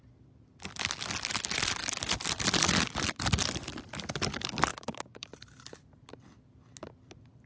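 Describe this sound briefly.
Plastic chip bag crinkling and crumpling as it is handled, in three long bouts with scattered sharp crackles between.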